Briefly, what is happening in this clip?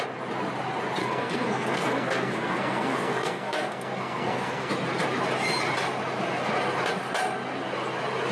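Miniature ride-on railway train running along its narrow-gauge track, its wheels clicking irregularly over the rail joints under a steady low hum.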